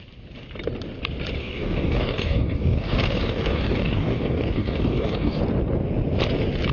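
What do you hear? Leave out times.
Mountain bike descending a hardpacked dirt and gravel trail: a steady rush of tyre rumble and wind on a chest-mounted camera, with knocks and rattles from the bike over bumps.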